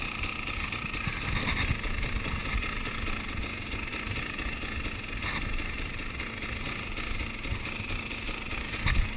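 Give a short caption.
KTM 300 EXC two-stroke enduro motorcycle engine on the move.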